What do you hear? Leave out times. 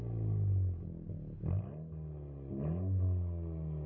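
2019 Honda Civic Si's 1.5-litre turbocharged four-cylinder being revved while parked, heard at the exhaust tip: four quick throttle blips, each rising sharply and falling back toward idle.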